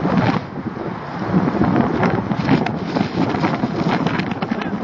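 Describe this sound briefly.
Wind buffeting the camera microphone: a loud, uneven rumbling noise with scattered short clicks.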